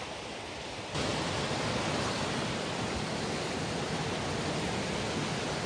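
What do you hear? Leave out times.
Mountain stream rushing over rocks in a gorge.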